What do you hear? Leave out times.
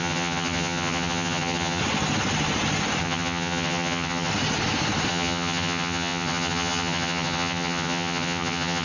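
Vertical band sawmill running steadily as its band blade saws a large log lengthwise, an even, unbroken noise.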